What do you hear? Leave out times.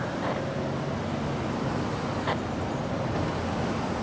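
Steady road traffic noise with the low hum of vehicle engines running.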